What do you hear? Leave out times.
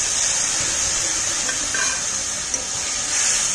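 Potatoes, drumsticks and ground spices sizzling in hot oil in a pan just after a little water has gone in, as the masala is sautéed and stirred; the sizzle slowly dies down, and the spoon clicks against the pan a few times.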